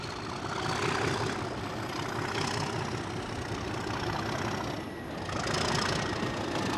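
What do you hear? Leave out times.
Class 37 diesel locomotive with an English Electric V12 engine running as it passes close by hauling test coaches.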